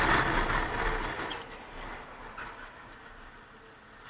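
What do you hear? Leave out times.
Wind rushing over the microphone with the 2018 Suzuki V-Strom 650's V-twin engine running at high speed.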